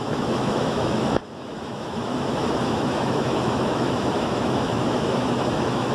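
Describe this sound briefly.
A creek rushes and splashes over boulders at a small canyon waterfall, making a steady rushing noise.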